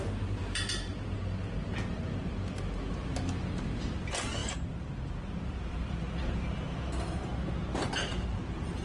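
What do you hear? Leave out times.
Scattered short metallic knocks and clanks of a car wheel being taken off, the lug nuts and tyre being handled, over a steady low hum.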